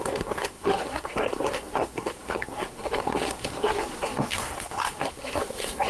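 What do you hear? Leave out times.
Close-miked eating.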